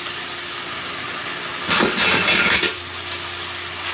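Kitchenware clattering for about a second around the middle, dishes and utensils knocking together, over a low steady hum.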